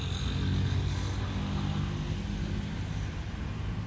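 A motor vehicle's engine running with a steady low hum.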